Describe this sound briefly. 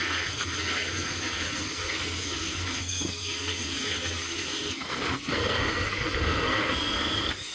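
Washing machine motor spinning its bare shaft with a whine while a sandpaper-wrapped stick is pressed against the shaft, a rough scraping over the whine.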